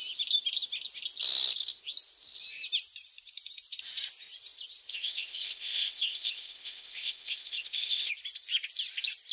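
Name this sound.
insect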